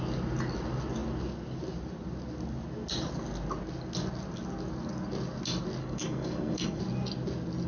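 A puri dipped by hand into a steel bowl of pani water: about five sharp little clicks and taps against the bowl, the first the loudest, with faint dripping of water.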